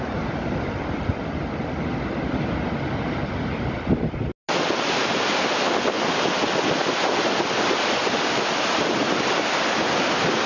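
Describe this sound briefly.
Steady rushing noise of the Dettifoss waterfall heard from across the canyon, deep and rumbling, with wind on the microphone.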